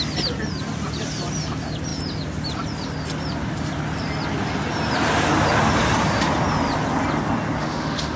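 Young chickens peeping, with short high chirps that drop in pitch, repeated over and over, above a steady low rumble. A vehicle passes about five and a half seconds in, in a rising and fading swell of noise that is the loudest moment.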